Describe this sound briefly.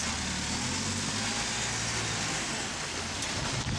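Heavy diesel machinery running steadily at road works, a backhoe loader and a dump truck.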